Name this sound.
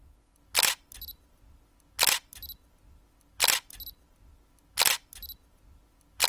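camera shutter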